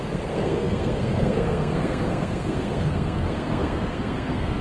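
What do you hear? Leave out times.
Ocean surf breaking on a beach, a steady wash of waves with a low rumble of wind on the microphone.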